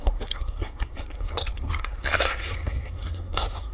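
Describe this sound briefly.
Close-miked eating of crispy golden-brown fried balls: repeated sharp crunches of the crust as it is bitten, and chewing. A steady low hum sits underneath.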